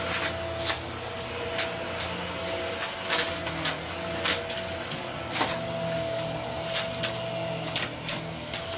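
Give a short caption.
Hart cordless stick vacuum running with a steady whine.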